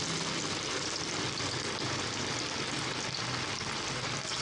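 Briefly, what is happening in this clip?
Gram-flour-coated fish pieces deep-frying in hot oil.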